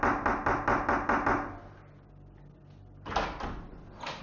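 Rapid knocking on a closed door: a quick run of about eight raps, then two more separate knocks near the end.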